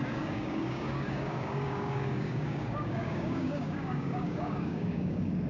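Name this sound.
race cars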